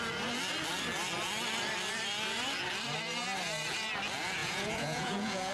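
Several 1/5-scale RC off-road trucks' small two-stroke petrol engines buzzing and revving at once, their pitches rising and falling over one another as they race.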